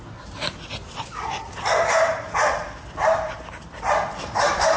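XL American bully puppies play-barking and yipping at each other: a string of short barks, about one every two-thirds of a second, starting about one and a half seconds in.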